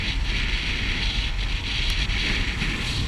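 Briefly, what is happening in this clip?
Wind rushing over a helmet-mounted camera on a moving motorcycle, with the engine's low rumble underneath.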